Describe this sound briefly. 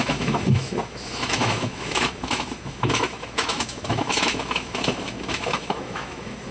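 Handling noise from a Damascus steel linerlock folding knife: irregular small metallic clicks and rubbing as the blade is swung open and the knife is turned in the hand.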